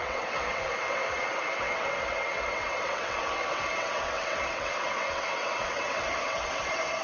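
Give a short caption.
Small electric transfer pump running steadily with a thin whine over its whir. It is circulating vinegar descaling solution from a bucket through a tankless water heater's heat exchanger to flush out hard-water scale.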